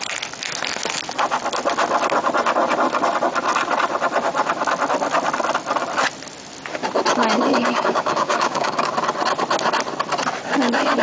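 A coin scratching the latex coating off a paper scratch-off lottery ticket in quick, rapid strokes. The scratching pauses for about a second near the middle, then starts again.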